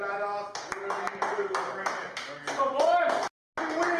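A group of people clapping together in a quick, even rhythm, about four claps a second, with shouting voices over the claps. The sound cuts out briefly near the end.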